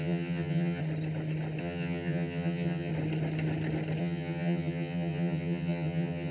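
Threshing machine running: a steady, unchanging hum with a rushing noise underneath.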